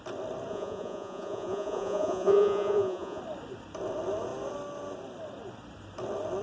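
A 36 V, 350 W hoverboard hub motor driven by an e-bike controller spins up and whines. Its pitch rises and falls about three times as the potentiometer throttle turns the speed up and down.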